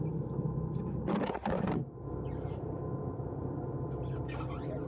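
Fishing boat's engine running steadily with a low hum. A loud burst of scuffing noise comes about one and a half seconds in, and fainter scrapes come near the end.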